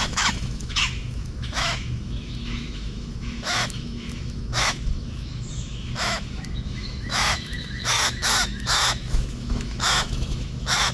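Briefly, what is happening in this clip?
Boat-tailed grackles giving short, harsh chuck calls, dozens in irregular runs, some coming in quick clusters.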